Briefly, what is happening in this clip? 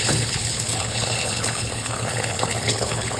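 Hot water poured from a kettle in a steady stream into a pot of browned oxtail and vegetables, splashing into the pan as the liquid fills it.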